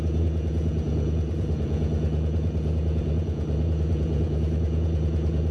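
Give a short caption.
Nissan S14 240SX engine idling steadily.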